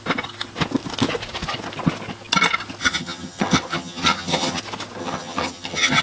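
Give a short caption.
Tire irons clicking, knocking and scraping against an aluminum motorcycle wheel rim and rubber as a new tire is levered onto it by hand. The clicks are irregular, over a steady low hum.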